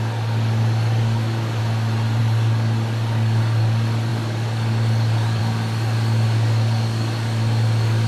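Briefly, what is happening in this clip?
Cessna 310's twin piston engines and propellers droning steadily, heard inside the cockpit.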